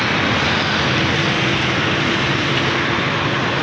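Steady road traffic noise from a busy multi-lane city road: cars, motorbikes and auto-rickshaws passing.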